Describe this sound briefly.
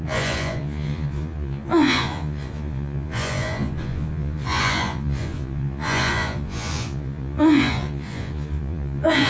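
A woman breathing hard from exertion.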